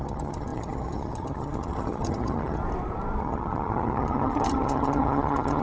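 Electric e-bike motor whining faintly under throttle, the whine rising slowly in pitch from about three and a half seconds in as the bike speeds up. Under it runs a steady rush of wind and tyre noise on asphalt, with scattered light ticks.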